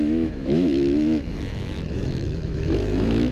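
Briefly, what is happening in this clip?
Kawasaki motocross bike's engine under hard riding, heard from on the bike: the pitch climbs and drops over and over as the throttle is opened and shut through a lap, with short lifts off the throttle.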